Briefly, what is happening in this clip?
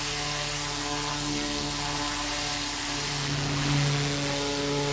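A 4,000 PSI gas-engine pressure washer running steadily, its engine note wavering slightly under load, with the hiss of the zero-tip jet spraying a hanging deer hide.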